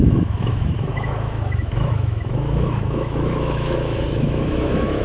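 Honda Click 150i scooter's single-cylinder engine running steadily while riding, heard from on the bike.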